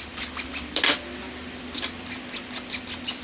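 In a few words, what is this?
hand file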